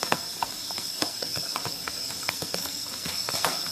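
A metal spoon scraping onion paste out of a container into a metal cooking pot, with irregular clicks and taps of the spoon against the container and the pot's rim.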